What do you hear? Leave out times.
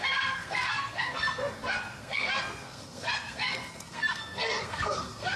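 Dogs barking over and over.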